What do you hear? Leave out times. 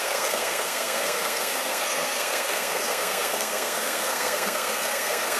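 Shallow stream water running and rippling over rocks, a steady rushing hiss.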